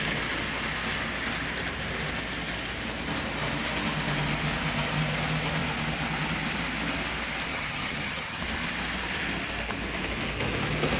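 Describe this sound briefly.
HO-scale model diesel locomotive and hopper cars running on the track.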